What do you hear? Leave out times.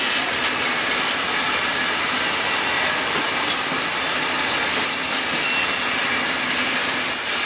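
A long train of Belgian SNCB passenger coaches rolling slowly past: a steady rumble and rattle of wheels on rails.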